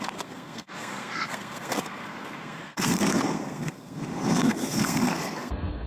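Skateboard wheels rolling on ramps, with sharp clacks and knocks of the board. A short honk-like call comes about one and a half seconds in.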